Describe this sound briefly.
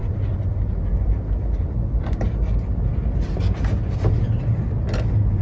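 A few faint clicks and taps of hands fumbling a bolt into a hole in a truck topper's carpeted wall, spread through.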